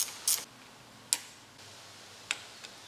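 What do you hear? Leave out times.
Sharp clicks.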